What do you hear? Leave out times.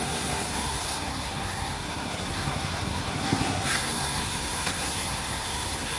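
Large band sawmill running steadily, its blade ripping a wood slab lengthwise.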